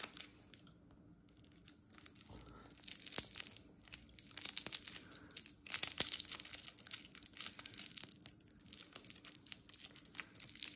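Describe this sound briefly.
Crinkling and tearing of a lollipop's shiny wrapper as it is twisted and peeled off by hand, in irregular crackly bursts.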